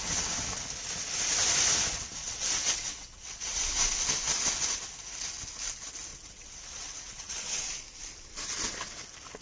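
Thin plastic carrier bags crinkling and rustling in swells as wild mushrooms are tipped from one bag into another.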